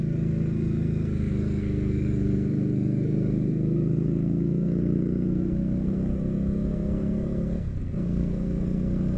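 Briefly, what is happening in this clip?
Indian Scout Bobber's liquid-cooled V-twin running through a Bassani aftermarket exhaust while riding at road speed, its pitch rising and falling with the throttle.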